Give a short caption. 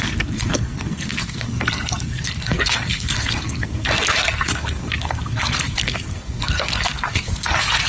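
Shallow paddy water trickling and sloshing as a mud bank is dug with a hoe and by hand. Sharp knocks and splashes are scattered through, over a steady low rumble.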